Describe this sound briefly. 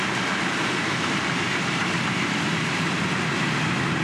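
Locomotive-hauled freight train of long covered wagons approaching, its rumble growing steadily louder.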